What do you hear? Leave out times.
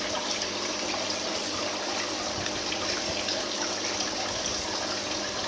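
Aquarium filter running: a steady trickle of water with a faint low hum.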